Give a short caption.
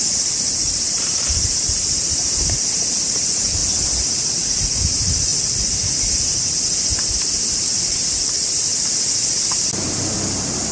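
A steady, high-pitched insect chorus buzzing.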